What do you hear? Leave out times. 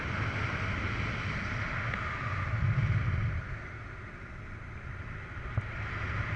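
Steady rush of air past a flying paraglider, heard as wind noise on the harness-mounted camera's microphone.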